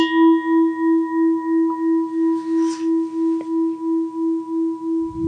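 Singing bowl struck once just after the start, then ringing on as a low hum with higher overtones. The hum pulses about three times a second and fades slowly, rung to begin the meditation.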